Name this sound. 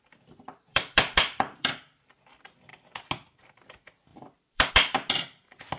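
drill chuck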